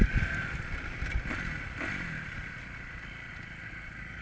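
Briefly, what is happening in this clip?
2009 Kawasaki KX250F single-cylinder four-stroke motocross engine revving up and down as the bike is ridden hard, with the chassis clattering over the bumpy dirt.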